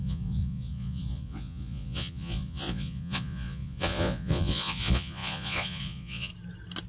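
Hands working kraft cardstock and a bead-handled pick on a cutting mat: scattered light clicks and taps, the loudest a sharp clatter about four seconds in as the beaded pick is put down, then soft taps as the card flap is pressed into place.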